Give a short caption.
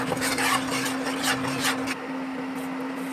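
Steel ladle scraping and knocking against a wok in irregular clicks while stirring curry paste and fish into coconut milk.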